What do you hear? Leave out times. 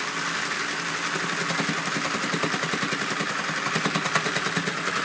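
Sew Cool battery-powered toy sewing machine running: its small motor hums steadily while the threadless felting needle punches up and down in rapid ticking strokes as fabric is fed through. It starts almost at once.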